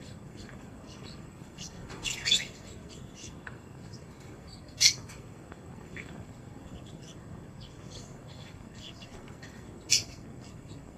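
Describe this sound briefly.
African lovebirds giving short, sharp, high chirps, about ten scattered with gaps, some in quick pairs.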